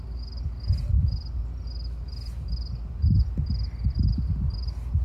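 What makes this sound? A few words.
cricket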